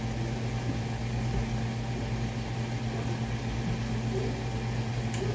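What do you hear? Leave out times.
Steady low hum of a kitchen appliance or fan, with a few faint light clicks of food and fingers against a ceramic plate.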